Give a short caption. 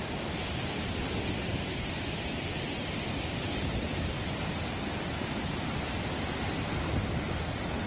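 Niagara River rapids rushing toward the brink of the Horseshoe Falls.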